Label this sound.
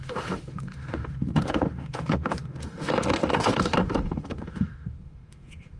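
fishing gear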